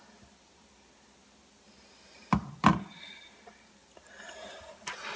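Two quick, dull knocks on a hard surface, about a third of a second apart.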